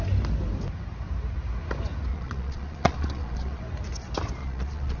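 Tennis ball struck by rackets and bouncing on a hard court during a rally: a series of sharp pops about a second or so apart, the loudest about two and a half seconds in and near the end.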